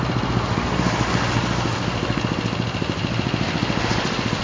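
An engine running steadily at idle, with a low, even pulsing.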